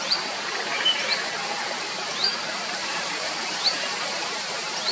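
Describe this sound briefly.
A bird calling.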